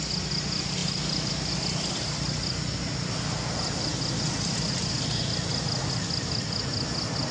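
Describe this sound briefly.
Steady insect chorus, a high pulsing chirr, over a low steady rumble.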